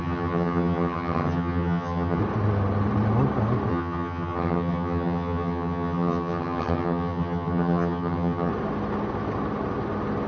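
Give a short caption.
Airbus A330neo's Rolls-Royce Trent 7000 turbofan engines running at taxi idle as the airliner rolls slowly along the runway, a steady low hum.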